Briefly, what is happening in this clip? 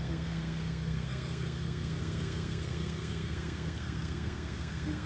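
A steady low engine hum running in the background.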